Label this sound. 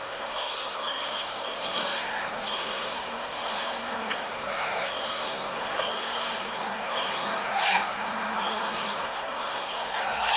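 insects and birds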